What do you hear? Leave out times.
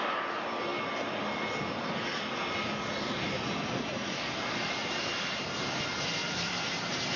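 Twin-engine jet airliner on landing approach with gear down, passing low overhead.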